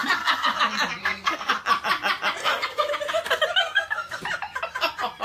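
Women laughing together, a long run of quick repeated laughs that eases off near the end.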